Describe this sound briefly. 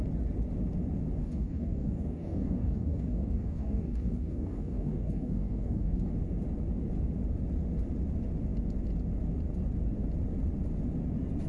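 Airbus A320 jet engines at takeoff power heard from inside the cabin over the wing during the takeoff roll: a loud, steady low roar with runway rumble.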